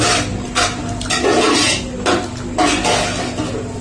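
Fingers mixing and scooping biriyani rice on a plate, making several short scrapes and rustles against the plate over a faint steady hum.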